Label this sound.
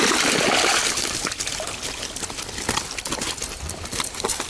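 keepnet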